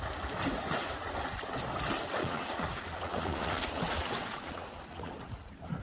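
Two swimmers splashing through open water in butterfly stroke, with a splash at each arm stroke, easing off near the end as they reach the dock. Wind rumbles on the microphone underneath.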